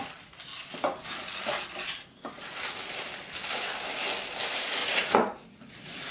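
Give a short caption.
Clear plastic bag crinkling and rustling as a boxed sandwich maker is slid out of its wrapping. Several sharp knocks come through it.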